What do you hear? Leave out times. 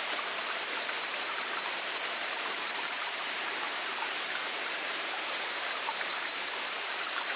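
Tropical forest ambience.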